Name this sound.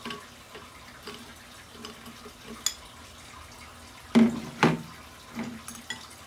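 glass blender jar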